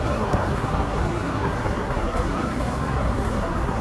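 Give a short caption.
Distant busy motorway traffic: a steady, even wash of tyre and engine noise with no single vehicle standing out.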